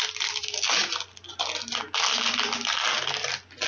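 Trading-card pack wrapper and cards being handled: repeated crinkling and rustling bursts, with a few light clicks.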